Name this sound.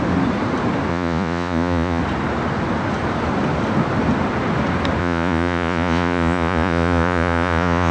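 streetcar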